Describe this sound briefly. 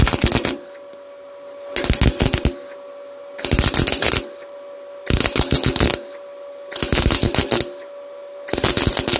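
MIG welder stitch-welding a lap joint in sheet steel, dab by dab.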